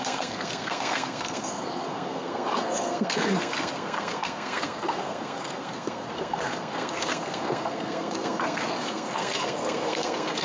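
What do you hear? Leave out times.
Greater Swiss Mountain Dog puppy wading in a shallow stream.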